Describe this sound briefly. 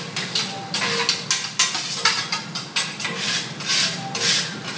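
Metal spatulas clacking and scraping on a steel teppanyaki griddle, tossing and chopping fried rice over a steady sizzle.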